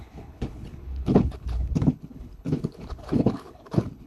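Bricklaying work: a steel trowel scraping and tapping wet mortar and bricks in a string of short strokes, roughly one every half second to second.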